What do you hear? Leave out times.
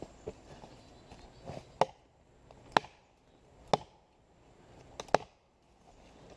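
Felling wedge being hammered into the cut at the base of a large dead oak.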